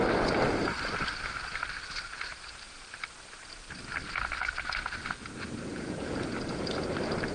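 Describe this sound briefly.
Mountain bike descending a dirt and rock singletrack, heard from a camera on the handlebars: a steady rushing rumble of the tyres on the trail.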